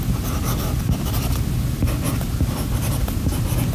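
Handwriting with a stylus on a tablet touchscreen: faint, irregular taps and light scrapes as the tip meets the glass, the sharpest tick about a third of half a second in.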